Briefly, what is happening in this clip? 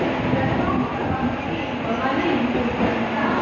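Mumbai suburban electric local train at a station platform.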